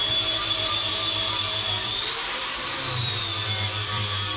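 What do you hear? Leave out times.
An electric power tool running steadily with a high whine.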